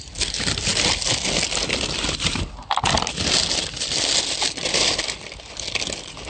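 Plastic bags and clear plastic packaging crinkling and rustling as a hand rummages through them, with a short break about three seconds in.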